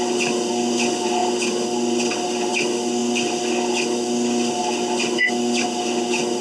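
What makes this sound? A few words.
treadmill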